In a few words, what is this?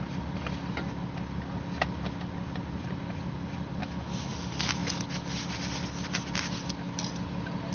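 screwdriver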